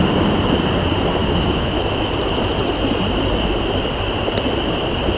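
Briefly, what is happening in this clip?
Steady rushing of a river, with a constant high-pitched note running through it.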